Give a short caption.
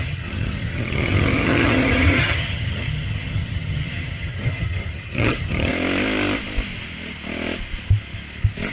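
Off-road dirt bike engine revving up and falling back again and again, with scattered knocks and clatter.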